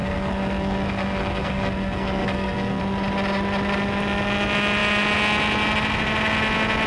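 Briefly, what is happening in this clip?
Onboard sound of a Formula Speed 2.0 open-wheel race car's engine pulling under throttle.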